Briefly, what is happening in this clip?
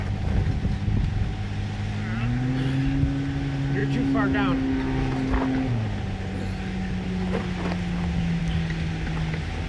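An engine running steadily.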